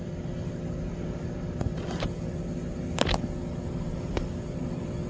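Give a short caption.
Steady low household hum (room tone), broken by several separate sharp clicks and knocks.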